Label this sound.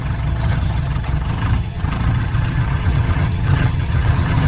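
truck engine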